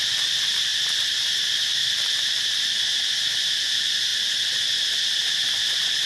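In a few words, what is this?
insects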